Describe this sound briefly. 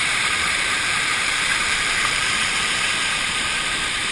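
Whitewater river rapids rushing steadily over boulders, a continuous hiss of churning water.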